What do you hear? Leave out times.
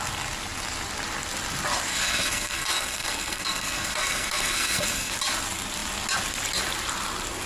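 Minced pork and tomatoes sizzling in a metal wok as they cook down, with a metal spatula stirring and scraping and clacking sharply against the pan at irregular moments.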